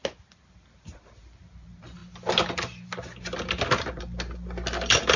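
Dishes and metal kitchen utensils clattering and knocking in a sink during hand dishwashing. Several bouts of rattling come in the second half, over a steady low hum.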